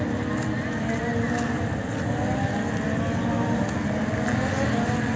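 Several motorcycle engines running at low speed as bikes ride slowly in to park, their pitch rising and falling gently over a steady mix of engine noise.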